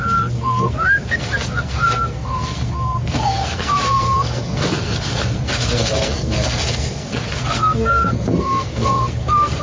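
Someone whistles a tune of short, held notes that step up and down, pausing for a few seconds midway, then picking up again. During the pause there is rustling of something being handled. A steady low hum runs underneath.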